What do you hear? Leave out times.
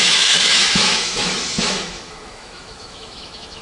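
Ivatt Class 2MT 2-6-2T steam tank locomotive starting away with its train.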